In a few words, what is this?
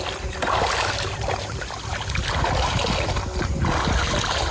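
water splashing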